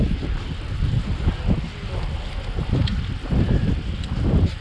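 Wind buffeting the microphone of a camera on a moving bicycle: a loud, uneven low rumble that surges and eases every second or so.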